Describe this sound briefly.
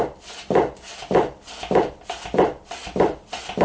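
Soba knife chopping through folded buckwheat dough, each cut ending in a knock of the steel blade on the wooden board.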